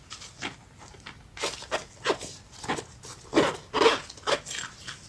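A hard-shell zippered earphone case handled with rubber-gloved hands while its zipper is worked open: faint, short, irregular scrapes, rustles and clicks, most of them between about one and a half and four and a half seconds in.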